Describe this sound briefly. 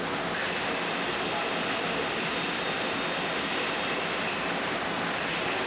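Wire straightening and cutting machine running: a loud, steady rushing mechanical noise with a faint high whine.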